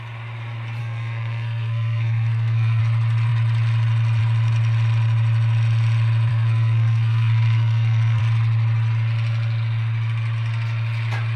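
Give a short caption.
JEE window-mounted bathroom exhaust fan switched on with a click.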